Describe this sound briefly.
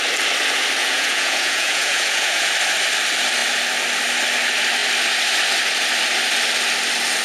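Small lake waves washing on a shore.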